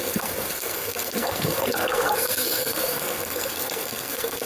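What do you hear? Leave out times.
Scuba diver breathing through a regulator, recorded underwater.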